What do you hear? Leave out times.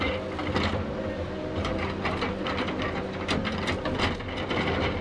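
Tigercat 234B log loader running under load, its engine and a steady whine underneath a series of sharp knocks and clicks as the grapple works over the log deck.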